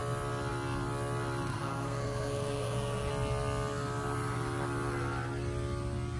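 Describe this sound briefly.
Electric animal hair clippers running with a steady, even-pitched buzz while clipping a dog's coat.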